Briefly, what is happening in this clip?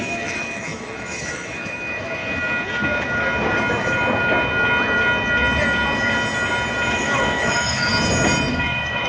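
A passenger train rolling slowly past on street-level track, its steel wheels giving a steady high squeal on the rails over a low rumble.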